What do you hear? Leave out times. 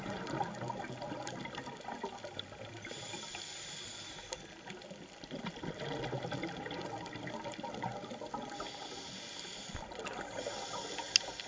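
Scuba diver breathing through a regulator underwater: a short hissing inhale.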